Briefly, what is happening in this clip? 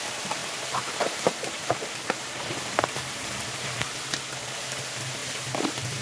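Eggplant and corned beef frying in a steel wok on a gas burner: a steady sizzle with frequent clicks and scrapes of a spatula stirring against the metal pan.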